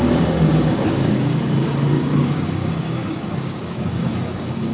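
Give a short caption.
Street traffic: motor vehicles pass with a low engine rumble, and a horn toots.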